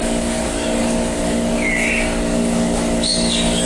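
A steady, machine-like background hum made of several even tones, with a short bird chirp about halfway through and a few higher chirps near the end.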